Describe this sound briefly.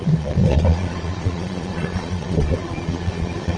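New Delhi–Howrah Rajdhani Express running at speed.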